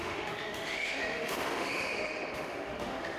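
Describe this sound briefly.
Badminton rackets hitting a shuttlecock in rallies: sharp, irregular cracks, with thuds of players' feet on the court floor. The hits echo in a large hall over indistinct voices.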